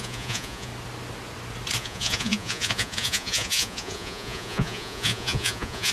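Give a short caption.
Clothes hangers clicking and rattling on a closet rod, with the light rustle of garments being pushed along and pulled out, in irregular short clicks.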